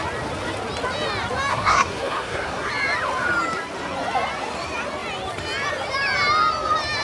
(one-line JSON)
{"title": "Poznan, at Rusalka Lake - activity at the pier", "date": "2014-07-06 12:30:00", "description": "beach and pier swarmed with sunbathers on a hot Sunday noon. children immensely enjoying the time at the lake jumping into it, swimming, splashing.", "latitude": "52.43", "longitude": "16.88", "altitude": "70", "timezone": "Europe/Warsaw"}